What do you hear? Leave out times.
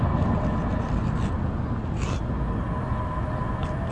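Steady street traffic noise, a low rumble of passing vehicles, with a few faint short clicks.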